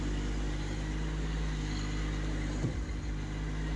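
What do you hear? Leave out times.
Kubota B2601 compact tractor's three-cylinder diesel engine running steadily as the tractor drives about with its grapple.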